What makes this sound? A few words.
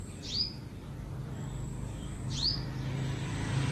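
bird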